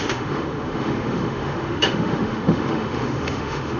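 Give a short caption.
Forks on ramen bowls while noodles are eaten.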